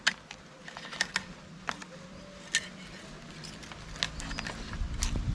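Metal tongs clicking and scraping against grilled lobster shells and a metal tray as the lobsters are turned over, a sharp click about once a second. A low rumble comes in near the end.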